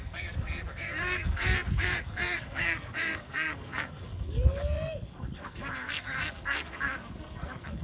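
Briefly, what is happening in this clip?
A large flock of domestic ducks quacking as they swim across a pond.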